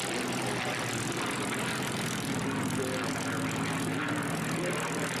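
Supermarine Spitfire's piston engine running steadily at low power as it taxis past, with its propeller turning.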